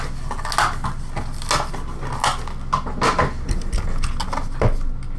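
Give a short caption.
Hands opening sealed Leaf Ultimate hockey card boxes: cardboard and plastic wrapping tearing and crinkling, with scattered clicks and taps as the boxes and cased cards are handled.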